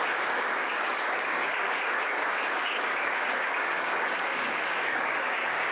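Audience applauding: a roomful of people clapping, dense and steady.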